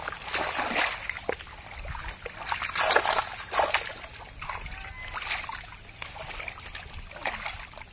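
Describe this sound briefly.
Irregular splashing and sloshing of shallow muddy water as hands grab at fish and a metal pot is dragged and scooped through it.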